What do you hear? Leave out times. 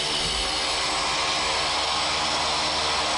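Two electric RC boat motors sharing a single 120-amp ESC, spinning 3D-printed screw propellers out of the water.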